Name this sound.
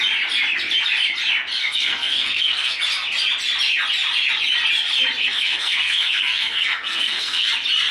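birds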